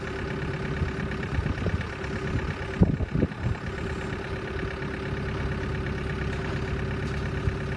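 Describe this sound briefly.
A saw cuts through a standing tree trunk.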